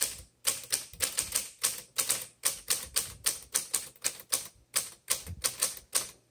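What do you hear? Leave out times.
Manual typewriter typing a line of text.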